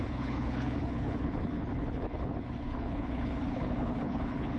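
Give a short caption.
Fishing boat's engine running steadily, with wind buffeting the microphone.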